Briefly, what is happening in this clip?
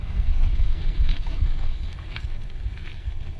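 Scott Genius mountain bike rolling along a dirt singletrack trail: tyres crunching over the ground, with many scattered clicks and rattles from the bike, under a constant uneven rumble of wind and bumps on the helmet-camera microphone.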